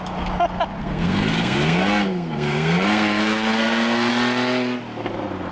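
Jeep Liberty V6 engine accelerating hard. The revs climb, fall back briefly, then climb steadily again over the road noise until the sound cuts off about four and a half seconds in.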